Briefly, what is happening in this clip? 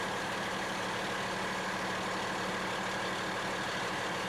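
Fire truck engine running steadily, heard from inside the cab.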